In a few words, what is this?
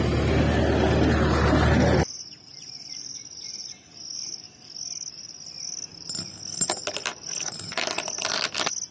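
motor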